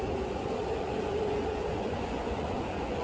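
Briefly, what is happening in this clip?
Keihan 7200 series train's Toyo Denki GTO-thyristor VVVF inverter and traction motors, heard inside the car, whining in several tones that climb steadily in pitch as the train accelerates, over a steady rumble of the wheels on the rails.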